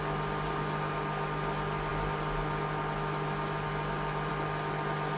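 Steady electrical mains hum with a background hiss, several constant tones held at an even level, with one faint short tick near the end.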